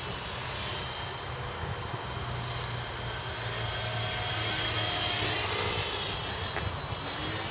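KDS 450 electric RC helicopter flying at a distance: a steady high whine from its motor and rotor, swelling for a moment about five seconds in.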